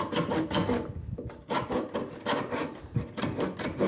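Backsaw cutting a small walnut strip into wedges by hand, in quick even strokes of about four a second, with a short pause about one and a half seconds in before the sawing resumes.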